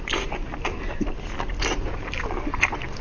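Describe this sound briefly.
Close-miked eating: wet chewing and lip smacks of greasy braised meat wrapped in lettuce, a quick irregular run of sharp mouth clicks.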